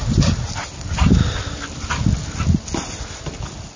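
Pit bull giving several short, low grunts and huffs as it plays.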